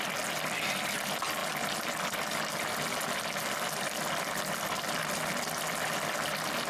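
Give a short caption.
A pot of mutton curry simmering on low heat: a steady bubbling hiss.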